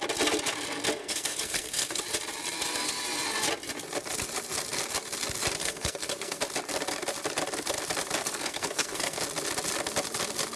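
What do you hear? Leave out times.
Blendtec blender running at full speed, smashing CDs, a DVD and a book: a loud, grinding clatter of hard plastic shards hitting the jar, dense with sharp cracks throughout.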